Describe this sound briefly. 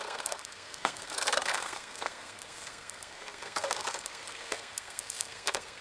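Snow being scraped and shoved along a roof with a shovel: a few short scraping swells.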